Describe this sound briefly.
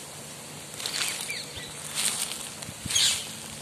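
Outdoor garden ambience.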